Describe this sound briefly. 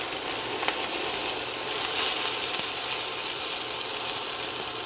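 Chicken breast pieces sizzling in olive oil in a nonstick skillet, with occasional taps and scrapes of a spatula turning them in the pan. A low steady hum runs underneath.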